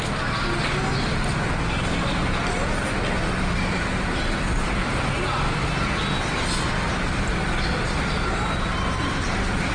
Miaoli Station, Taiwan - Bus Terminal
Standing next to a convenience store, Binaural recordings, Zoom H4n+ Soundman OKM II